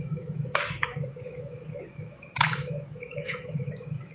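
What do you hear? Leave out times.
A utensil clicking and scraping against a dish as penne in béchamel sauce is stirred.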